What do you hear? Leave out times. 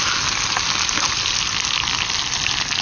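Potatoes frying in a small pan over embers.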